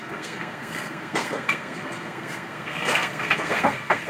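Pacific PR-9530 filterless range hood's two fans running steadily over a wok of sizzling stir-fry. From about three seconds in, a metal spatula scrapes and clinks against the wok several times.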